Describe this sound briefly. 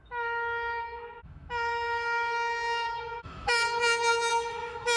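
Train horns sounding a long series of short and long blasts, each several notes together, from more than one train in turn.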